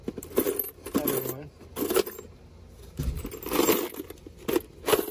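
Loose metal screws, washers and wing nuts jangling and clinking in a plastic tub as a hand sifts through them, in several short bursts.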